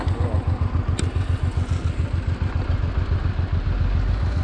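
Motorcycle engine idling with an even, rapid low pulse, and two sharp clicks, one just after the start and one about a second in.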